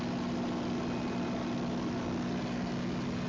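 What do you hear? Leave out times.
Steady drone of a vintage warbird's piston engine with rushing airflow, heard from inside the aircraft in level flight.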